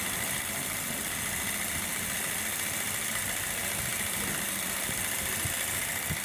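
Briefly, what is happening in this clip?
Bosch ASB10.8LI cordless grass shear running steadily with a high whine, its battery-powered motor driving the oscillating blades as they cut grass.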